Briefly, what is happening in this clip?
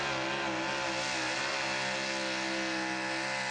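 Modified pickup truck engine pulling a weight-transfer sled.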